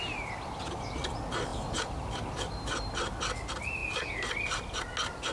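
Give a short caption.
Balsa wood being worked by hand.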